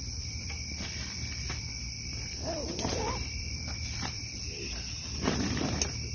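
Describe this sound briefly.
Crickets chirping in a steady, high-pitched chorus.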